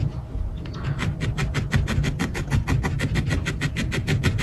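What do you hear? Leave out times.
Felting needle jabbing rapidly into white wool roving on a cloth-covered felting pad.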